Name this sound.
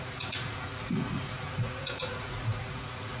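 computer mouse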